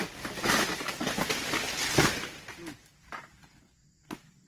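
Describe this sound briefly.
Dry fallen oil palm fronds and undergrowth crackling and rustling under footsteps and handling.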